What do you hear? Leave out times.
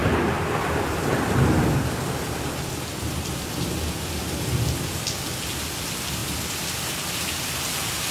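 Heavy rain pouring down on a street, a steady hiss.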